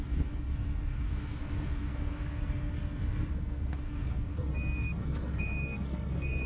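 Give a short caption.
Kobelco SK210 excavator's diesel engine running steadily.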